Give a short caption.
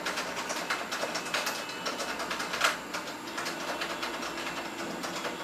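Rapid, irregular clicking and tapping.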